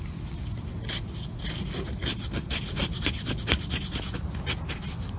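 Small Swiss Army knife blade shaving thin curls off the edge of a wooden stick to make a feather stick. From about a second in comes a run of quick, faint, uneven scraping strokes.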